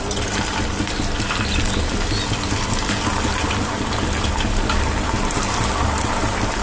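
Leftover-rice nuggets deep-frying in medium-hot oil in a steel pan: a steady sizzle dotted with many small crackling pops.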